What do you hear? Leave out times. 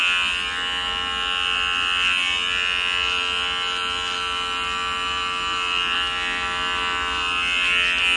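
Electric hair clippers buzzing steadily as they shave a head close.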